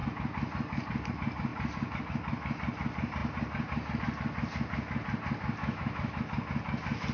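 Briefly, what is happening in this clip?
An engine running steadily at idle, with a fast, even putter that does not change.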